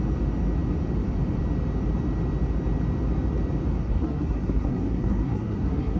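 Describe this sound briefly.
Steady roar of an Airbus A321's jet engines and airflow heard inside the passenger cabin, heaviest in the low end, with a faint steady high whine above it.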